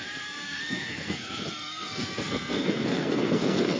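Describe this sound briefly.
Electric ducted fan whine of an FV-31 Cypher RC jet, wavering up and down in pitch, over heavy wind rumble on the microphone in gusty 15–20 mph wind.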